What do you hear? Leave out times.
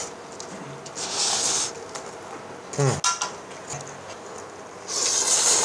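People slurping ramyeon noodles in about four separate hissy slurps.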